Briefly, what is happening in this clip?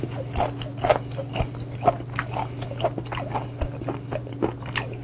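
Close-miked chewing of raw mullet sashimi: soft, wet mouth clicks and smacks in a quick, irregular run.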